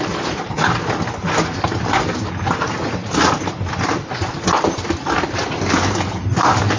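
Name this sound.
footsteps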